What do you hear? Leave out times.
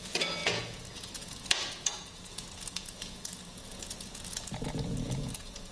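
Oil sizzling and crackling steadily under an egg-dipped sandwich shallow-frying in a nonstick pan.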